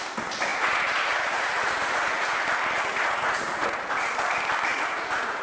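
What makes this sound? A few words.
applause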